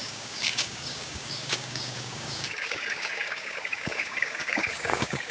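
Shallow stream trickling over stones, starting about two and a half seconds in. Before that, a quiet outdoor background with a low steady hum and a few light clicks.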